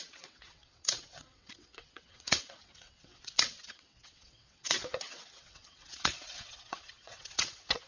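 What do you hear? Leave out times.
Wooden pestle pounding red chillies and garlic in a wooden mortar.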